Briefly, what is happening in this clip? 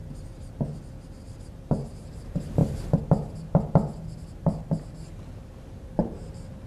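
Marker writing on a whiteboard.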